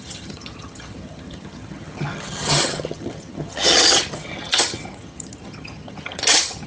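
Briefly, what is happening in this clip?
A person slurping and eating black-bean-sauce noodles (gan-jjajang) with chopsticks: about a dozen short, loud, noisy slurps at irregular intervals, with quieter chewing between them.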